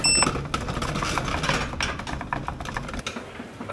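Emoose portable power station giving a short high beep as its DC output button is pressed, followed by a run of irregular light clicks and taps. Near the end the clicks stop and a low steady hum takes over.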